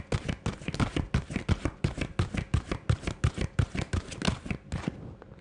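A deck of oracle cards being shuffled by hand: a rapid run of dry card clicks that stops about four and a half seconds in.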